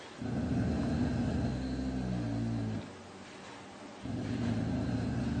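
A large animal growling: two long, deep growls, the first about two and a half seconds long, the second starting after a pause of about a second.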